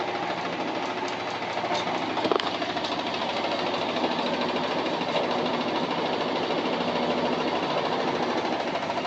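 GE GFQ14ESSNWW combination washer-dryer on its first spin of the wash cycle: the drum turns with a steady mechanical whir and faint hum, and a few light clicks come about two seconds in.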